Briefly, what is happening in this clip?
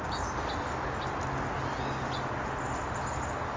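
Small wild birds chirping, with short high call notes scattered throughout over a steady rushing outdoor background with a low hum. A few sharp clicks stand out here and there.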